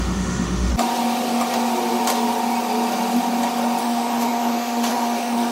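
A few light clicks and taps of a skimmer against a cooking pot as cooked vegetables are scooped out into a bowl, over a steady faint hum that sets in about a second in.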